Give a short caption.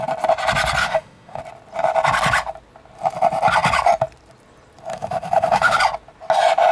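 Chef's knife slicing and trimming raw chicken thigh on a wooden cutting board: short, irregular scraping strokes of the blade through the meat and against the board.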